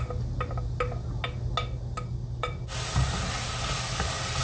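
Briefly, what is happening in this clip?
Diced carrot, celery and onion sautéing in olive oil in a stainless steel saucepan while being stirred with a wooden spoon.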